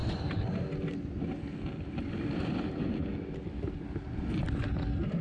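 Handling noise of a chest-mounted camera: fabric rubbing and scattered clicks and knocks as the wearer moves on a wooden plank platform, over a steady low hum.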